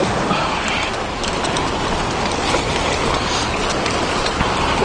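Ocean swells surging against and washing over the rock jetty, a steady rush of foaming surf, with wind buffeting the microphone.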